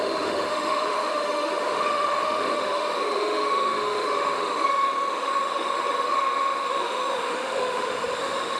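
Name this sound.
drill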